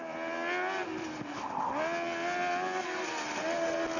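Formula SAE race car engine running hard through a cone course, its pitch rising and falling with the throttle. It dips about one and a half seconds in, climbs back, and eases again near the end.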